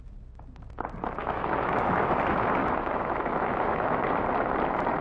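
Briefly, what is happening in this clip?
Crackling hiss and static of an old 1941 radio broadcast recording.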